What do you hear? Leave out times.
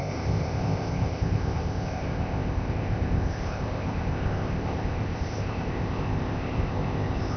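Kintetsu 9020 series electric train running, heard from inside the passenger car: traction motor and wheel-on-rail noise that grows steadily louder as the train gathers speed.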